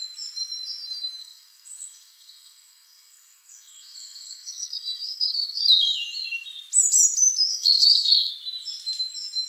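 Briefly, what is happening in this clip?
Songbirds singing and chirping in high, thin warbling phrases and whistles that come and go in bursts, with a couple of short lulls.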